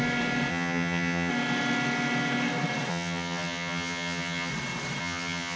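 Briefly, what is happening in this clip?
Model freight train running past on the layout's track.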